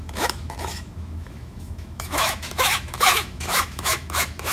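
Metal spoon scraping pancake batter through a stainless wire-mesh sieve: quick repeated strokes, a few at first and then several a second from about two seconds in.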